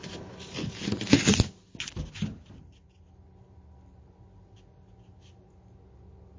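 Rustling and scraping handling noise as the phone filming is moved and rubbed against cloth, for about three seconds, then near silence with a few faint ticks.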